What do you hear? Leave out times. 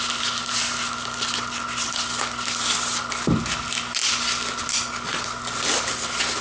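Plastic wrapping crinkling and rustling as it is pulled off a small loudspeaker. It comes in irregular bursts with a few sharper crackles.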